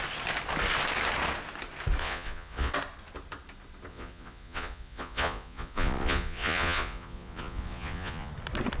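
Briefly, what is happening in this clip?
Dishes being done: irregular knocks and clatter of plates and dishware.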